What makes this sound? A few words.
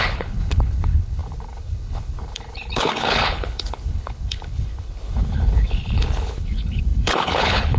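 pistol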